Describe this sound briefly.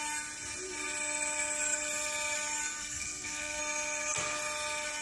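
CNC wood router spindle running at high speed with a steady whine while its bit carves a relief into a wood block, the high cutting noise wavering as the tool moves.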